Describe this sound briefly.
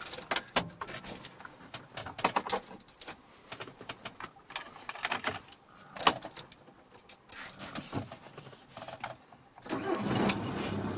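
Plastic clicks, knocks and rattles as wiring connectors are plugged into a VW T5 heater and blower control unit and the unit is worked into the dashboard.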